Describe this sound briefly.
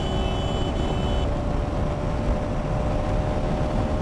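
Motorcycle engine running at a steady road speed under heavy wind rush.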